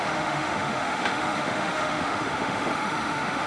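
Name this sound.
excavator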